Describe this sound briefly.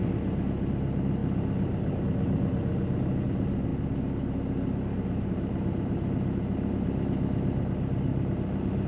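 Car engine running at low revs, heard from inside the cabin as a steady low hum while the car creeps slowly.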